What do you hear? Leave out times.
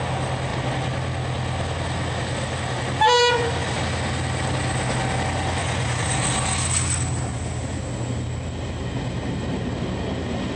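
Irish Rail diesel locomotive hauling Mark II coaches, its engine running steadily and slowly growing louder as it approaches.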